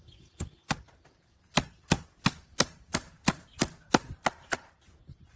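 Homemade steel hammer, made from a piece of railway rail, driving a nail into a wooden plank: two blows, then after a short pause a run of about ten sharp blows at roughly three a second.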